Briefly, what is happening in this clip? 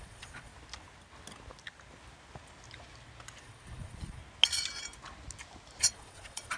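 Tableware and metal utensils clinking.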